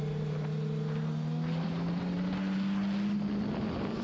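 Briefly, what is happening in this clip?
Honda CBR1000 inline-four motorcycle engine running under way.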